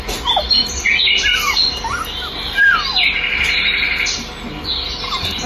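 Young Australian Shepherd puppies squeaking and whimpering: many short, high, falling squeaks and a few buzzy squeals, the sharpest about two and a half seconds in. A brief bump comes right at the start.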